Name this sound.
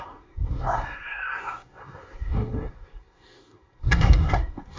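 cat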